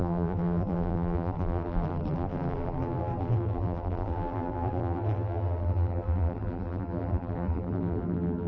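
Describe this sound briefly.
Motorcycle engine running under way with a rush of wind.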